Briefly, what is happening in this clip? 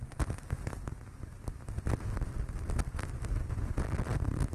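Cabin noise of a Cessna 152's engine and propeller droning in flight, with wind buffeting the microphone into a crackling rumble.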